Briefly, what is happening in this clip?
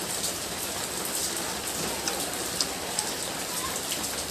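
Steady rain falling, an even hiss, with scattered small sharp ticks through it.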